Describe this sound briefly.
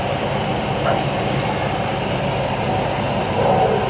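Outdoor town ambience.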